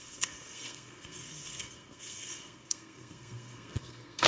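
A cloth wiping over holographic rear-projection film on a clear panel, a hissy rub in several strokes with a couple of light clicks. Near the end comes a small thump and then a sharp knock, the loudest sound.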